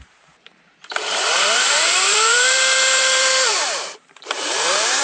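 Greenworks cordless electric chainsaw run up twice. Its motor whine rises to a steady pitch, holds, then falls and stops about four seconds in. Half a second later it spins up again and is still rising near the end.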